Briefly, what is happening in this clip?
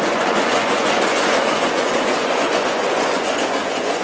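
Bassett-Lowke O gauge live-steam Enterprise locomotive pulling tinplate coaches round tinplate track: a fast, dense clatter of wheels and running gear. It grows louder, eases off.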